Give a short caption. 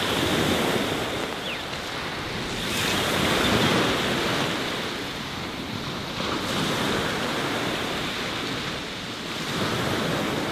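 Sea waves breaking and washing up a shingle beach.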